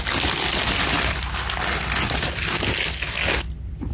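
Tissue paper rustling and crinkling as a handbag is unwrapped from its box, stopping suddenly about three-quarters of the way through.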